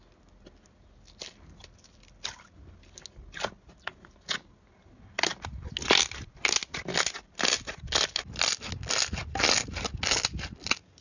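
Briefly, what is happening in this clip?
Hands working slime.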